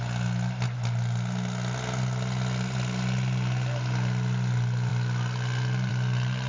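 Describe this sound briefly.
Sonalika DI 22 tractor's diesel engine running under load while pulling a disc harrow.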